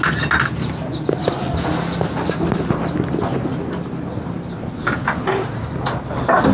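Scattered clinks and knocks of a metal spoon against plates and a pan, the sharpest about two and a half seconds in.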